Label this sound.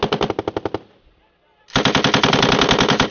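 machine gun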